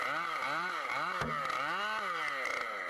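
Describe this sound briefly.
A Husqvarna two-stroke chainsaw limbing a felled tree, the engine revving up and dropping back over and over, a quick blip of the throttle for each branch cut.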